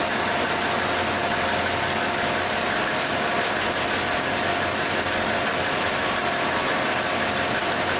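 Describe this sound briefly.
Maxson paper sheeter running, its paper web travelling over the steel rollers: a loud, steady mechanical din with a constant whine of several tones.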